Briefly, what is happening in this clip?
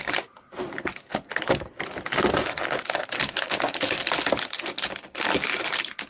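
A small clear plastic bag of Lego pieces crinkling as it is handled and torn open.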